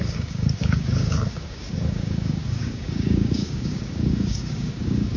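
Domestic tabby cat purring faintly while being stroked, a low rumble that swells and fades in cycles about a second long.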